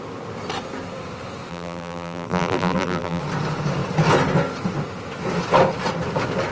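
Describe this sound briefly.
Cat 329E excavator working a pile of concrete demolition rubble: its diesel engine runs steadily under repeated loud knocks and clatter of the steel bucket and broken concrete slabs, coming in clusters with short lulls between.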